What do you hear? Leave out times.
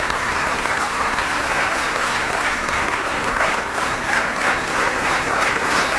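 Audience applauding, starting suddenly and swelling a little louder later on.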